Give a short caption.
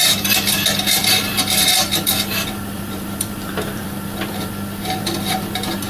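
Scattered light metallic clinks, taps and rubbing from hands working a thin feed pipe through the steel frame tube of a miniature-railway riding car, with a spanner held at the frame plate.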